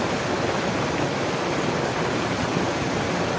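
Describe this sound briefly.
Steady rushing of flowing water in a concrete canal, an even hiss with no breaks.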